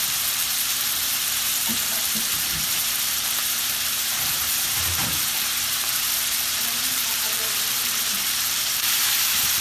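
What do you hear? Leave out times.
Marinated pork cubes sizzling in hot oil in a wok.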